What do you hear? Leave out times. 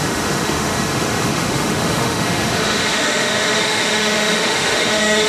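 Steady drone of ship's machinery.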